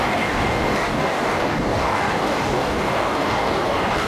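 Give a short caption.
Supercharged 572-cubic-inch Sainty quad-cam V8 in a ski boat, running hard at speed through open headers, very loud and unbroken.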